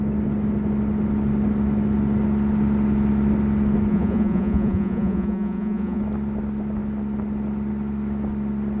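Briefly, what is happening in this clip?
John Deere 7230R tractor's six-cylinder diesel engine running steadily under load while pulling a boom sprayer.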